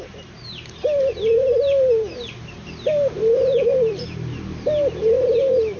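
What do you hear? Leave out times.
Collared dove cooing over and over.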